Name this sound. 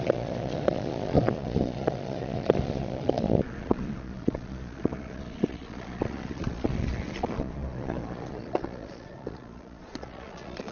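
footsteps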